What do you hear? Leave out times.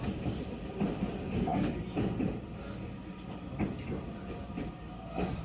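Electric commuter train running at speed, heard from inside the passenger car: a steady rumble of wheels on rail with irregular clicks from the rail joints.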